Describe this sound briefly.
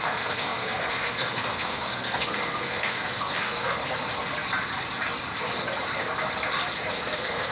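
Snowmelt running down into a storm drain beneath a street grate: a steady gushing and splashing of falling water, with scattered small drips.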